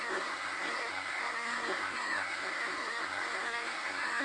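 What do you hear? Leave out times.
Steady, even rushing noise with no distinct events, the kind of sound made by running water.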